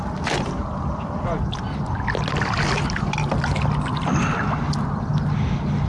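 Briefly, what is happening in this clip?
A paddle dipping and pulling through calm water as a small pirogue is paddled.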